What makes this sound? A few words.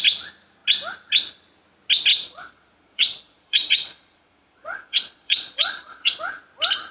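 bulbul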